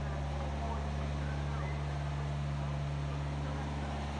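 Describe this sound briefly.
Diesel engine of a one-third scale Flying Scotsman replica miniature locomotive idling at a steady low drone, with people chatting in the background.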